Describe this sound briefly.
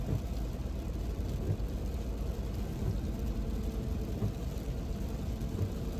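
Inside a car driving on a wet highway in heavy rain: a steady low drone of engine and tyres on the wet road, with rain hitting the windscreen.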